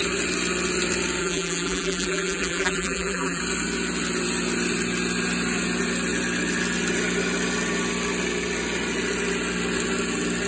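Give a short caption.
Industrial thickness planer running steadily with a constant motor hum and a hiss of cutting while a hardwood beam feeds through it.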